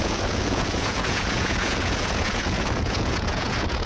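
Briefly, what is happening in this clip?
Wind rushing over the microphone with the steady rumble of a moving vehicle on the road.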